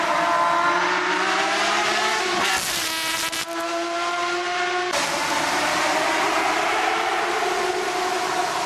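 A racing car's engine revving hard under acceleration, the note climbing. About two and a half seconds in, the sound cuts abruptly to a close, high-revving pass for a couple of seconds. It then cuts back to a more distant engine note rising again.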